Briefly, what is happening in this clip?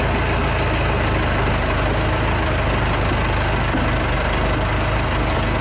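John Deere 450 crawler dozer's engine running steadily under load as the dozer reverses, winding new cable onto its 3325 winch.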